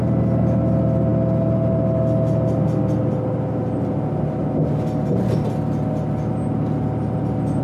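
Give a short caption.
Inside a city transit bus under way.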